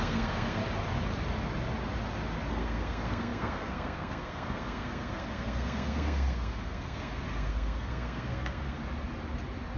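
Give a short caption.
Steady road traffic on a busy high street.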